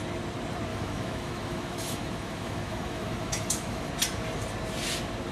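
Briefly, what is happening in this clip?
Iron pour into sand molds in a small foundry: a steady machine drone with a low hum runs throughout.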